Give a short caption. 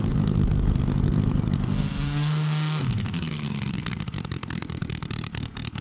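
Kolm four-cylinder inline 310 cc four-stroke model aircraft engine driving its propeller.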